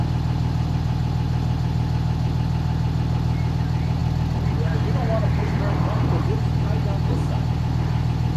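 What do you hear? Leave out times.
Pickup truck engine idling with a steady, even low hum.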